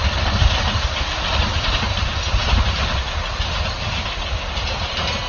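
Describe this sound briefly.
Narrow-gauge steam train running past at a distance, a low rumble from the locomotive and coaches that fades steadily as the train moves away.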